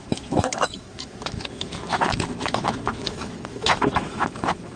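Irregular light clicks, knocks and rustles of handling close to the microphone, in uneven clusters with a few sharper knocks.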